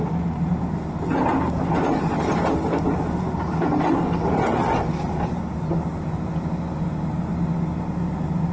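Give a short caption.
Tata Hitachi hydraulic excavator with its diesel engine running steadily, and several short bursts of scraping and clattering as the bucket digs into the rocky slope and drops soil and stones.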